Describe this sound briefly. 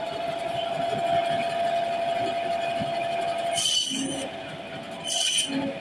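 Electric band saw running with a steady whine. Several short, harsh rasps come from the blade cutting through raw fish and bone.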